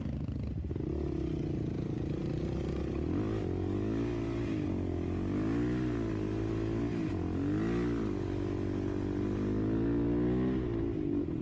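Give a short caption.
Sport ATV's single-cylinder four-stroke engine under way, revving up and down several times as the throttle is worked.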